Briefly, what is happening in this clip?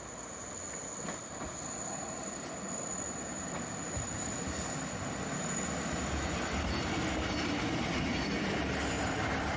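Diesel multiple unit pulling into a station.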